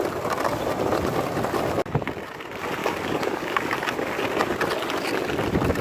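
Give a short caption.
Footsteps crunching and plastic sleds scraping over snow-covered lake ice, with wind on the microphone.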